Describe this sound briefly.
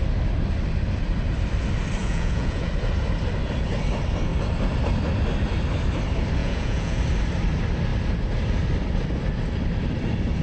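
Freight train of covered hopper cars rolling past, a loud, steady sound of steel wheels running on the rails that keeps up without a break.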